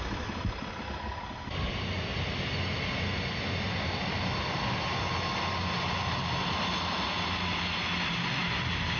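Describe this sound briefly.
JR East KiHa 110 series diesel railcars passing at a distance.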